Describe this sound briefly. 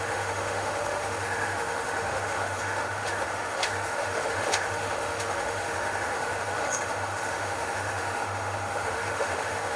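Drill press motor running steadily while the bit drills into a rosewood handle scale through the holes of a steel knife tang.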